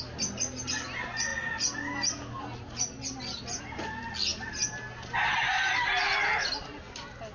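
A rooster crowing once, loud, about five and a half seconds in, among scattered small clicks and knocks.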